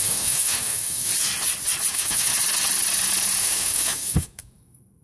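Compressed-air blow gun hissing steadily as its jet blasts a fidget spinner, cutting off suddenly with a knock about four seconds in.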